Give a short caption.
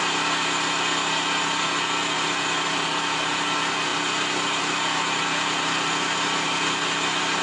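Yanmar YT333 tractor's diesel engine idling steadily, heard from inside its closed cab.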